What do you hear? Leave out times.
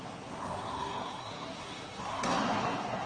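Racquetball rally: the hollow ball cracking off racquets and the court walls, each hit echoing in the enclosed court. There are several sharp hits.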